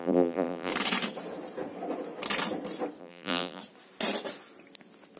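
Plastic squeeze bottle of mustard being squeezed onto raw meat, sputtering out in several short, hissy spurts.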